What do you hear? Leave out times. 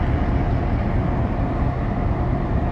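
EMD G-16 diesel shunting locomotive with a two-stroke V16 engine, running as it slowly pushes a line of tank wagons away along the track, with wheels rumbling on the rails. The sound fades gradually as the train moves off.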